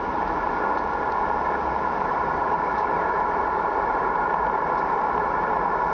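Steady hiss of HF band noise from a Yaesu FTDX-1200 transceiver's speaker in upper-sideband mode, with a few faint steady tones in it, as the main tuning dial is turned across the 20 m band from 14.180 toward 14.270 MHz with no station heard.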